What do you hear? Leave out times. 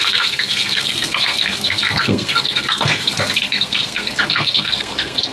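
Hot oil in a wok sizzling and crackling as freshly deep-fried breaded cutlets and a croquette drain in a strainer bowl set over it, with a dense hiss full of small pops.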